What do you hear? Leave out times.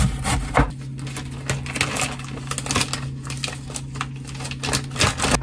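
Kitchen prep: a knife chopping a cabbage on a wooden cutting board in quick runs of knocks.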